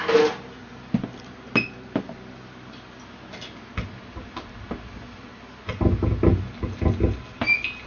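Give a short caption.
Scattered clicks, knocks and light clinks of gear and objects being handled in a small room.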